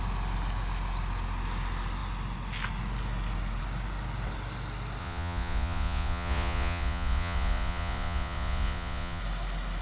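Diesel engine of a loaded flatbed truck running steadily at low revs as the truck creeps forward.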